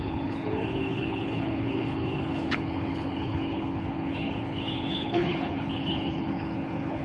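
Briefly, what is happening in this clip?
Outdoor traffic noise: a steady engine drone with short horn toots.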